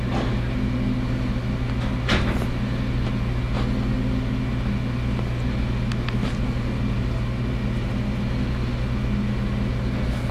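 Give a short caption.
Steady low electrical or mechanical hum of a small room, with a few faint clicks.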